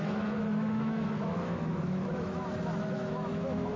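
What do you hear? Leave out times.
Several small autocross race cars racing together on a dirt track. Their engines rev up and down in overlapping, continually shifting pitches as the pack accelerates and brakes through the turns.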